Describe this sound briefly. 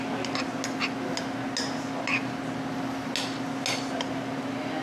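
A metal spoon clinking and scraping against a glass mixing bowl as tuna and mayonnaise are stirred together.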